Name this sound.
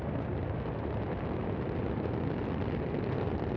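rocket explosion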